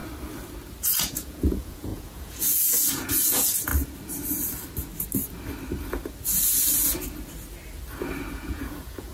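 Wax crayon scratching over paper while tracing around a cut-out paper template, heard as a few short, faint scratchy strokes, the longest about three seconds in and again near seven seconds.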